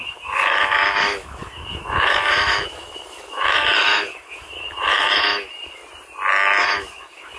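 American bullfrog calling: five croaks, each under a second long, repeating about every second and a half.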